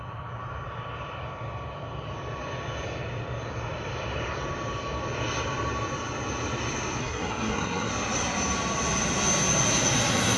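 An ATR 72-500 turboprop airliner on approach to land: the noise of its twin turboprop engines and propellers, with a steady high whine over a low rumble. It grows steadily louder and brighter as the aircraft closes in toward overhead.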